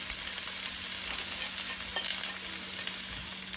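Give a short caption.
Chopped onion and garlic sizzling as they hit hot oil in a sauté pan.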